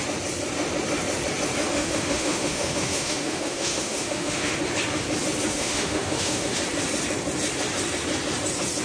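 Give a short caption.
Pressure washer running: the pump motor's steady, rapidly pulsing hum under the hiss of a high-pressure water jet spraying over a motorcycle.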